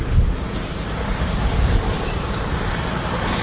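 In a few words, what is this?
railcar engine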